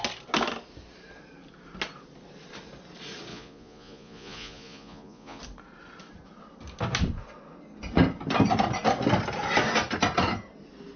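Kitchenware being handled on a countertop: a few knocks early on, a longer stretch of clatter and rustling in the second half, and knocks near the end as a plate and fork are set down.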